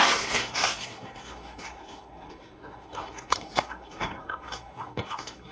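Tissue paper and bubble-wrap packaging rustling and crinkling as a parcel is opened by hand. A loud rustle comes first, then scattered light crackles and clicks.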